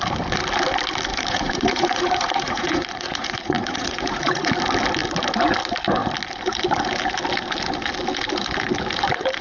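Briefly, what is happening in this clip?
Muffled underwater noise picked up by a camera held underwater: water sloshing and bubbling against the camera, continuous and uneven.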